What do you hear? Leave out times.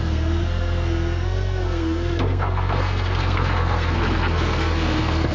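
Excavator diesel engine running steadily under hydraulic load, its whine sagging and rising in pitch as the hydraulics work.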